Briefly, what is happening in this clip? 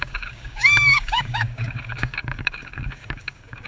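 Alpine coaster sled running down its metal rail with a steady rumble and constant rattling clicks.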